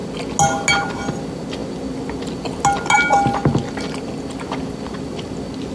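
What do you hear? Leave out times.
Metal fork clinking against a ceramic bowl while twirling noodles.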